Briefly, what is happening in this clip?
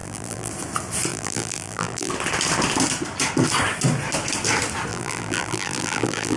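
Small dog panting and scampering, its claws clicking on a hardwood floor in quick irregular taps, with a few brief low dog noises.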